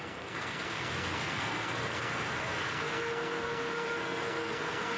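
Passenger ferry's engine running steadily, with a faint steady whine joining about halfway through.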